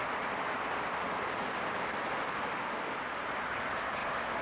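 Steady outdoor ambient hiss with no distinct event, with a faint run of high ticks, about four a second, in the middle.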